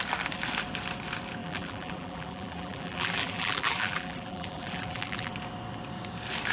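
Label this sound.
footsteps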